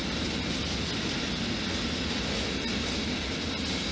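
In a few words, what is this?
freight train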